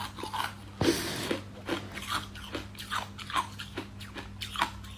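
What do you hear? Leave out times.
A person biting and chewing crunchy green-coloured edible ice: sharp crunches come in quick runs all through, with a few louder bites, over a low steady hum.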